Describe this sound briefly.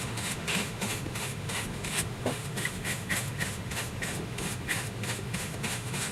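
A soft, fine-bristled brush sweeping dust across a model railway platform.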